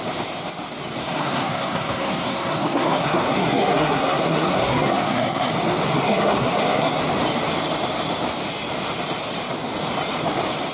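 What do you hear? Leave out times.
Container freight train's wagons rolling past, the wheels clattering over the rail joints with a steady rumble. Thin high-pitched wheel squeals come and go throughout.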